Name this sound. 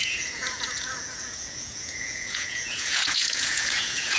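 footsteps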